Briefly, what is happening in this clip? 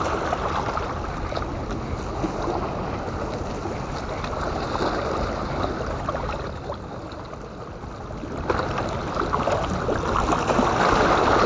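Seawater washing against the boulders of a rock breakwater.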